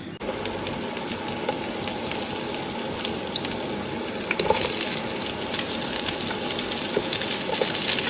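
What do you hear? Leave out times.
Lemongrass, ginger and shallots sizzling in hot oil in a wok, stirred with a wooden spatula that scrapes and knocks against the pan.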